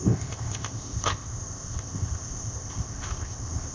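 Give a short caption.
Steady, high-pitched chorus of insects trilling.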